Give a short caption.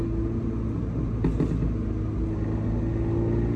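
Abarth 124 Spider's turbocharged 1.4-litre four-cylinder, breathing through a 200-cell sports catalyst and a Monza exhaust with its valves wired open, accelerating hard through the gears.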